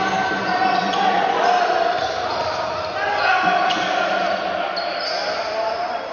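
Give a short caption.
Basketball being dribbled on a hardwood court during play, with players' voices calling out, in a large echoing sports hall.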